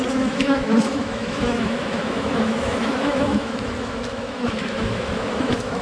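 Honeybees buzzing around an opened hive: a steady hum whose pitch wavers slightly, with a few light clicks.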